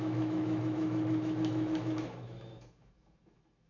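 Domestic electric sewing machine stitching steadily at speed during free-motion quilting, a steady motor hum; it slows and stops about two and a half seconds in.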